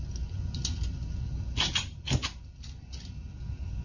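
Flint striker being scraped to light a gas welding torch: a handful of sharp metallic clicks and scrapes, the loudest about two seconds in, over a faint hiss of gas from the torch tip.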